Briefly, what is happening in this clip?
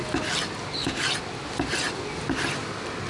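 Knife slicing fish balls on a wooden cutting board.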